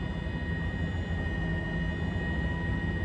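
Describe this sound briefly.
Helicopter in flight: a steady turbine whine over the rhythmic chop of the rotor blades.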